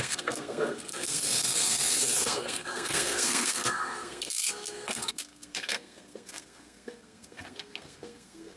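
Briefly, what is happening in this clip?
Snap-off utility knife slicing through corrugated cardboard in a series of rasping strokes.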